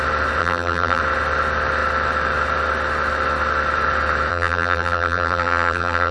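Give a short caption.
Paramotor engine and propeller running steadily at constant cruise throttle in level flight, a continuous droning hum with no change in pitch.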